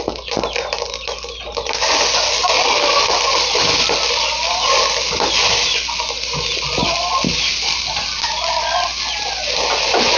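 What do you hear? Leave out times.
Pork sizzling on a wire grill over an open fire, fat dripping into the flames.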